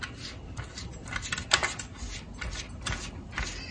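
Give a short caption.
Silicone pastry brush dabbing and scraping melted butter across an aluminium baking tray: a string of faint light clicks and taps.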